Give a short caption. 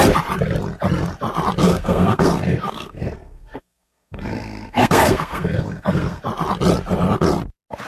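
Tiger roaring again and again, one loud roar after another.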